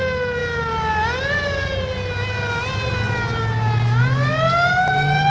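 A siren wailing, its pitch sliding slowly down, jumping back up, then falling and climbing again near the end, over a steady low rumble.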